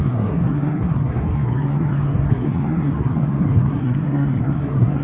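A running engine or motor: a steady low hum under an even rushing noise.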